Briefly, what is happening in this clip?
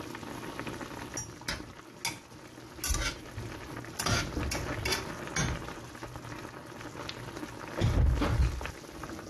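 Pork boiling in a stainless steel pot, a steady bubbling hiss, with metal tongs clicking against the pot as the meat is turned.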